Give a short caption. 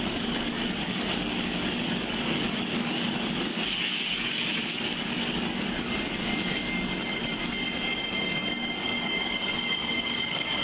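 Metro train standing at an underground platform with a steady hum.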